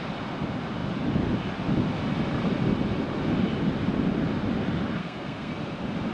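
Steady low rumble of engine noise from a jet airliner being sprayed by a de-icing truck, with no clear pitch and no sharp events.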